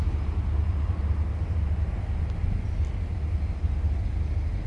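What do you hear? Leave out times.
Low steady rumble.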